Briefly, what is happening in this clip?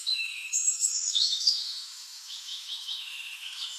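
Songbird singing in phrases of fast trills and quick repeated chirps.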